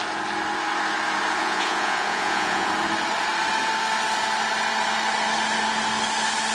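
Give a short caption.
Liebherr HS882 crawler dragline's diesel engine running steadily under load while the machine hoists and slews its drag bucket, a steady mechanical drone with several held tones.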